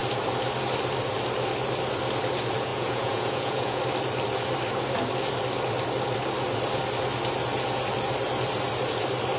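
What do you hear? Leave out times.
Kitchen tap running steadily into the sink, a constant rushing with a low steady hum beneath it.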